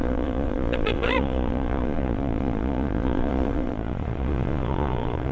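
Sport motorcycle engine running at a steady cruise while riding, over a heavy low rush of wind and road noise. The engine note drops to a lower pitch a little before four seconds in.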